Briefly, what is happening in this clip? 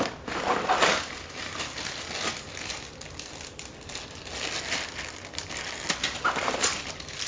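Plastic art-supply boxes and a palette clattering, rattling and rustling as they are handled and packed into a backpack, in uneven bursts.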